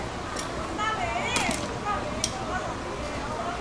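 Voices talking in the background while a knife cuts through a stingray's flesh and cartilage, giving a few sharp clicks.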